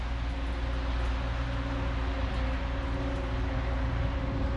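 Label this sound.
thunder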